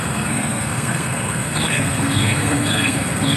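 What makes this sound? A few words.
bird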